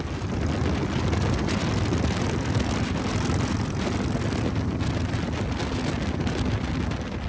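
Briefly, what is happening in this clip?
Harley-Davidson Sturgis Shovelhead V-twin engine running as the motorcycle rides along the road, with wind noise on the microphone.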